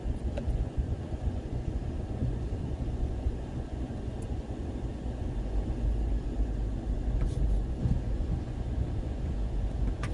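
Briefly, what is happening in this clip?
Inside a car driving slowly on a rough dirt road: a steady low rumble of engine and tyres.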